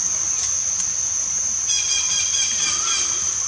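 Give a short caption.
Insects droning steadily at one high pitch, with short high-pitched calls breaking in about half a dozen times.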